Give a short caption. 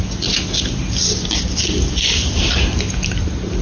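A long-haired cat licking a creamy treat from a squeeze tube: faint, irregular wet licks and smacks, a few of them a little louder.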